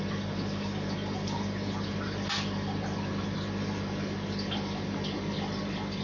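Steady trickling and dripping of water circulating through a sumped aquarium, over a constant low hum. A single short click sounds about two and a half seconds in.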